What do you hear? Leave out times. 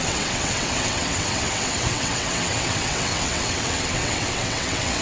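Hank-to-cone yarn winding machines running, their cone drums and hank swifts turning: a loud, steady, unchanging mechanical noise.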